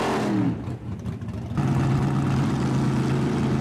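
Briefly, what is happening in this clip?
Drag-racing car engines running hard, their pitch rising and falling as they rev and accelerate.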